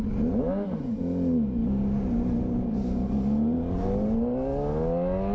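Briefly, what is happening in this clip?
2019 Yamaha R6's inline-four through an Austin Racing exhaust.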